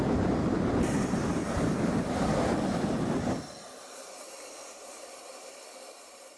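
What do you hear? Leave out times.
Wind buffeting the microphone over breaking surf, a loud rumbling hiss.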